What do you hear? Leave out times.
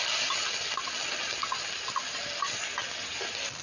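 Whisked sour yogurt hitting hot mustard oil and spice paste in a metal kadai, sizzling.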